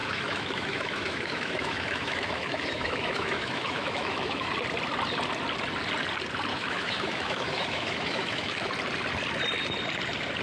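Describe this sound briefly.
Water trickling and splashing steadily into a swimming pool.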